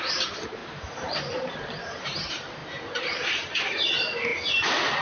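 Birds chirping repeatedly in short calls, with a brief louder rustle just before the end.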